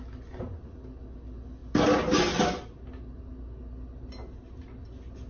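A short clatter of a table knife against crockery and a wooden cutting board on a kitchen counter, about two seconds in and lasting under a second. A few faint taps of the knife and board come before and after it.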